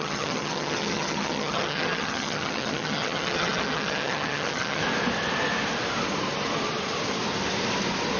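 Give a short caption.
Steady, loud rushing hiss of water.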